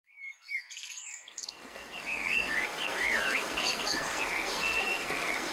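Outdoor ambience of birds singing, with a soft background hiss, fading in from silence over the first two seconds. It holds a series of short whistled calls that rise and fall in pitch.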